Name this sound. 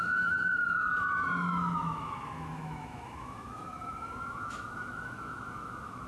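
siren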